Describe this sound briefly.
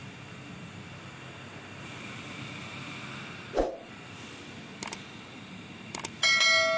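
Steady running noise of crushing-plant machinery and conveyor belt.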